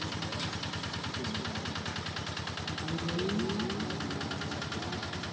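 Single-cylinder Kubota diesel engine of a mini combine harvester running steadily, with an even, rapid beat of firing strokes.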